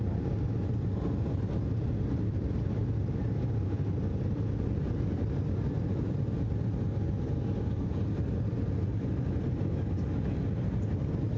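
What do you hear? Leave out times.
Steady low drone inside the cabin of an Embraer E-190 jet airliner climbing after take-off: its twin CF34 turbofan engines and the rush of air over the fuselage.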